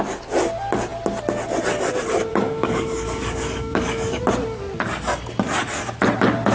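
Chalk writing on a blackboard: a quick run of sharp, irregular taps and scratches as letters are written.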